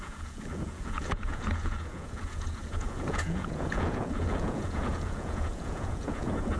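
Wind buffeting the microphone over the rumble of mountain bike tyres rolling fast down a dirt and gravel trail, with scattered rattles and knocks from the bike over stones.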